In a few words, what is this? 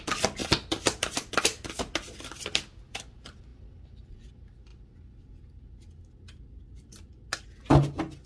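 playing cards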